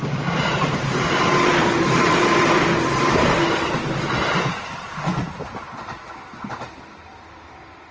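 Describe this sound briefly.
JR West 205 series electric commuter train passing close at a level crossing.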